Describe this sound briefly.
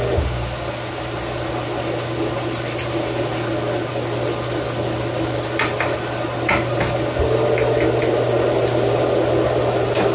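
Panasonic 16 kg top-load washing machine on its spin cycle with a load of wet towels.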